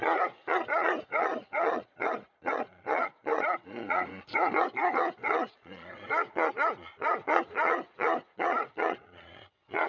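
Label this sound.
dog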